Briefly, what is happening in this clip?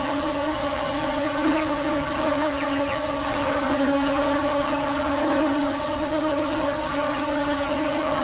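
Honeybees buzzing together in a steady, even drone with a low hum and overtones above it, over a rapid high-pitched pulsing chirp of insects.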